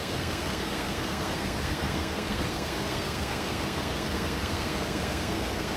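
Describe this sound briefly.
Whitewater rapids of a mountain river rushing steadily through a channel of smooth rock, an even, unbroken wash of water noise.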